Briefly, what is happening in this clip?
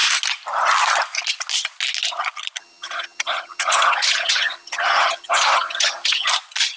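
A squeegee pushing wet epoxy primer across broom-finished concrete: irregular wet crackling and clicking with scraping, heard from across the floor.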